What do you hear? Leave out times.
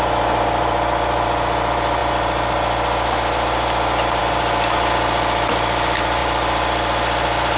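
A boat's engine drones steadily, heard inside the cabin, with a few sharp clicks and knocks as a plastic case, a stainless travel mug and plastic containers are handled.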